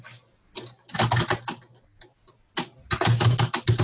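Typing on a computer keyboard: a short run of key clicks about a second in, then a longer, quicker run near the end.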